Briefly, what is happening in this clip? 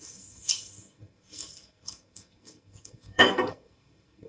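Knife blade cutting through a sheet of rolled shakarpara dough and scraping on the kitchen countertop: a series of short, quiet scrapes.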